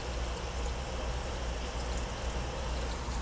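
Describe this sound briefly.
Steady background noise: a low hum under an even hiss.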